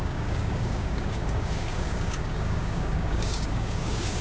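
Steady low rumble of a car on the road, heard from inside the cabin through a phone's microphone.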